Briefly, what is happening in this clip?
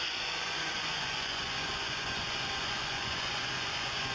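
Angle grinder with a sanding disc running steadily as it sands the fiberglass-taped epoxy seams inside a plywood boat hull. The motor's pitch dips a few times.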